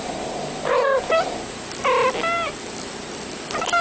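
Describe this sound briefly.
Two domestic cats making a string of short chirping meows and trills, a dozen or more brief calls, some with a wavering rise and fall in pitch.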